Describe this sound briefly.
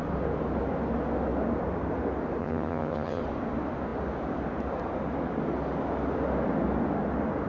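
Three-engined AgustaWestland AW101 Merlin helicopter flying overhead: a steady, low rotor and turbine drone that slowly grows louder.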